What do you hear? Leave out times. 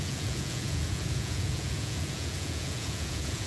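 Steady rain falling.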